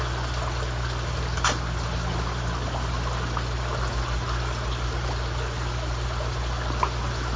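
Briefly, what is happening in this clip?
Koi pond water trickling steadily over a low hum. A few sharp splashes and slurps come from koi feeding at the surface.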